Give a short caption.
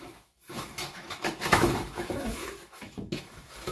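Cardboard box being handled and opened by hand: irregular scraping, rustling and knocking of cardboard, in uneven bursts with short pauses.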